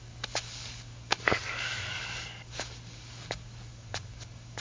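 Footsteps in a quiet room: sparse light taps that settle into an even walking pace, about three steps every two seconds, in the second half. They sit over a steady low hum, with a brief soft rustle about one and a half seconds in.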